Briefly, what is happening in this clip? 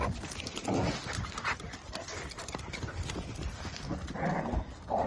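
Two dogs, a Labrador and a corgi, running and playing on paving slabs, their paws clattering.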